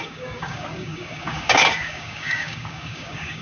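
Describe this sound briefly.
Steel hand tools clinking on a valve rocker arm: a ring spanner and screwdriver work the tappet adjusting screw and locknut of a 1974 Toyota Corolla engine while the inlet valve clearance, found too tight, is reset with a feeler gauge.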